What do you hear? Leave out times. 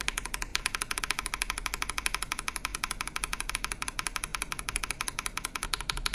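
Fast, continuous typing on a 65% mechanical keyboard with lubed tactile switches.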